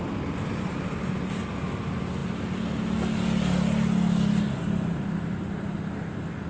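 Steady hum and running noise of a moving vehicle heard from inside it, swelling into a louder rush about three and a half seconds in as it passes close by a roadside structure.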